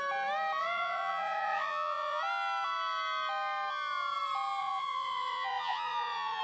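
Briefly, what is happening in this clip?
Several emergency-vehicle sirens sounding together, their wails gliding up and down and overlapping.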